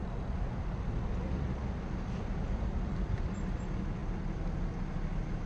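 Steady rush of wind and road noise on a bicycle-mounted camera while riding, mixed with traffic noise from cars alongside.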